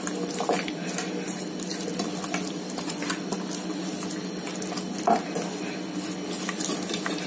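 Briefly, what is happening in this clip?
A hand rubbing wet spice marinade into raw chicken pieces in a bowl: soft squishing and rubbing, with about four light knocks against the bowl, over a steady low hum.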